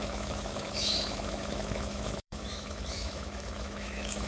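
Chicken pieces cooking in their own juices in a glass pot, a steady bubbling simmer over a steady low hum. The sound breaks off for an instant about halfway through.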